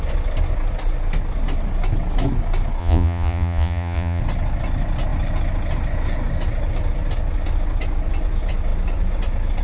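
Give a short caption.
Mercedes-Benz Actros 2636's V6 diesel engine idling, heard from inside the cab.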